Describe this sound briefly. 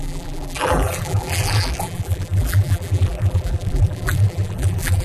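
Hands handling small plastic and paper parts on a tabletop: light rustles and scattered small clicks.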